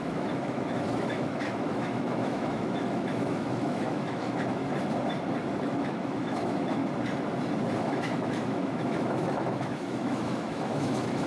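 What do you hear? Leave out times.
Osaka Metro 10A series train with Hitachi IGBT-VVVF traction, heard from inside the car as it runs between stations.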